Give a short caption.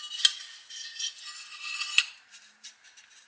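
Fingers rubbing and handling a freshly sandblasted metal toy truck body.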